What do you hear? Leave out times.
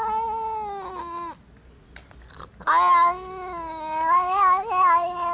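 Black-and-white domestic cat giving long, drawn-out meows.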